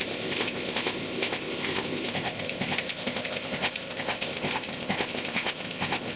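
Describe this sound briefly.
An old Ruston Hornsby stationary diesel engine running under load, with a steady, rapid mechanical knocking and clatter.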